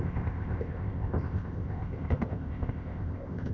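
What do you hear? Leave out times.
Keio 8000 series electric train running at speed, heard from inside the front car: a steady low rumble of wheels on rail, broken by scattered short clicks from the track.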